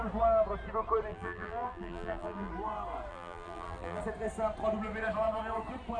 Luz Ardiden. Tour de France caravan
The Tour caravan. An advertising and promotional vehicle cavalcade that precedes the racing cyclists approx one hour before the actual race passes by
Sassis, France, 14 July 2011, 14:41